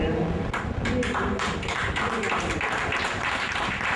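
A small group applauding: scattered hand claps begin under a second in and quickly build into dense, steady clapping.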